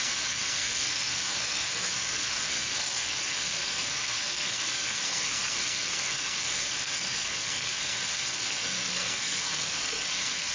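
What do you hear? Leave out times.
Chicken pieces frying in olive oil and butter in a stainless steel pan, a steady sizzle as they brown.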